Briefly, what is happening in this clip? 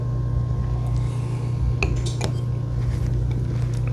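Steady low room hum with a few small clicks.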